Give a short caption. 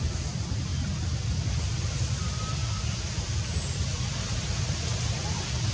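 Steady outdoor background noise: a low rumble with a hiss over it, and a few faint short whistles or chirps scattered through it.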